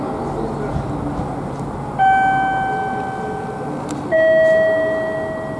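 Two-note railway platform chime: a higher note struck, then a lower one about two seconds later, each ringing and fading away.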